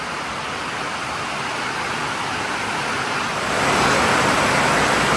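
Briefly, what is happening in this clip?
Heavy rain falling on a metal barn roof.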